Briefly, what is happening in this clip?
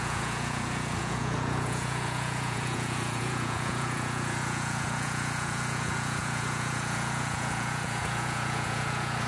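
BCS rear-tine tiller's small petrol engine running steadily under load while its tines churn the soil.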